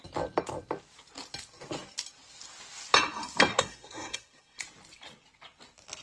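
Eating sounds: short clinks and scrapes on a ceramic plate as food is picked up by hand, with chewing in between.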